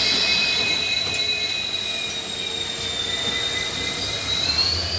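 An Indian Railways diesel locomotive and its passenger coaches roll past as the train pulls into the platform, its wheels squealing high and steady under braking. The squeal rises in pitch near the end, over a low rumble that swells.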